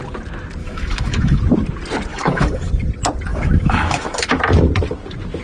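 Wind buffeting the microphone and water slapping against the hull of a drifting fishing boat, with scattered sharp clicks and knocks.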